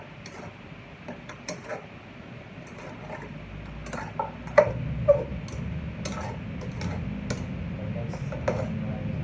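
Metal utensil knocking and scraping against a metal cooking pot as pieces of food are stirred, in irregular sharp clinks with a short ring, the loudest about four and a half seconds in. A low steady rumble sits under it from about three and a half seconds in.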